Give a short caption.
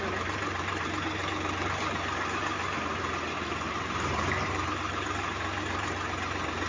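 Swaraj 744 FE tractor's three-cylinder diesel engine running steadily at low speed as the tractor drives slowly, heard close up from the driver's seat.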